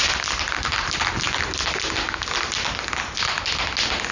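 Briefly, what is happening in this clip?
Masking tape being peeled off fresh car paint.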